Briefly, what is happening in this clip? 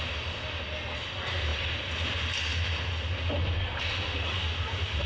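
Ice hockey play on a rink: a steady low rumble under a hiss, broken by several sharp clacks of sticks, puck and skates.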